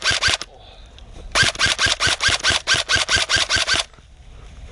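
Airsoft electric gun (AEG) firing in rapid full-auto bursts, about seven shots a second: a short burst ending about half a second in, then a longer burst of some two and a half seconds.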